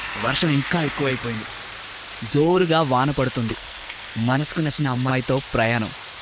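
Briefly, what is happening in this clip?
A voice narrating in Telugu in short phrases with brief pauses, over a steady, even hiss that sounds like rain.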